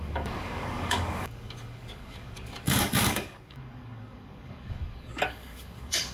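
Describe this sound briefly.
Air tools at work on a car's front suspension.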